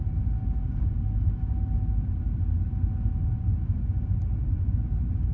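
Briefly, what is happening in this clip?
Cabin noise of a Boeing 747-8 rolling on the ground, heard from a window seat on the upper deck. A loud, steady low rumble from the wheels and airframe runs under a steady high whine from its GEnx engines.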